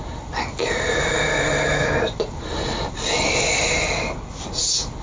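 Makeup brush swept close over the microphone: two long, soft swishes, then a short, sharper swish near the end.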